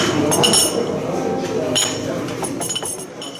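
Crockery clinking as coffee cups, saucers and spoons are set out on trays: a handful of light chinks with a short ring, fading out near the end.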